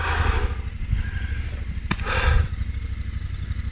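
Motorcycle engine idling with a low, fast-pulsing rumble, with two brief louder surges, one near the start and one about two and a half seconds in.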